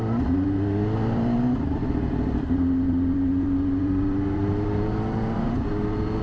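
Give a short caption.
Yamaha R6's inline-four engine through an SC Project exhaust, running at a steady high pitch.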